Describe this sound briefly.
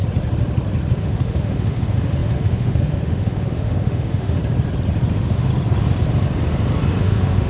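Small motorbike engine running while riding, mixed with wind rumble on the microphone.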